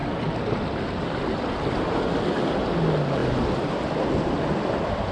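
Sea water washing at the shoreline, with wind rushing over the microphone as a steady noise.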